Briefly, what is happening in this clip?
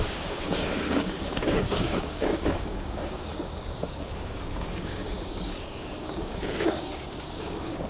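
Riding an electric mountain bike over a rough dirt trail: wind rushing on the microphone and tyres rolling, with frequent clunks and rattles as the bike goes over bumps.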